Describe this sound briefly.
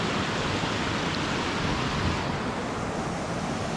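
Waterfall pouring steadily, a dense, even hiss of falling water.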